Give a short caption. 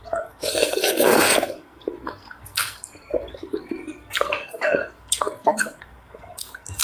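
Close-up wet chewing and lip smacking: a person eating a spicy Thai tam sua salad of khanom jeen rice noodles and raw greens by hand, with many short irregular smacks and crunches.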